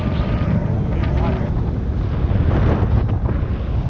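Wind buffeting the microphone of a body-worn camera, a steady low rumble, with faint voices in the distance.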